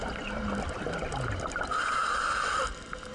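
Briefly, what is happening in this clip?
Scuba diver breathing through a regulator underwater.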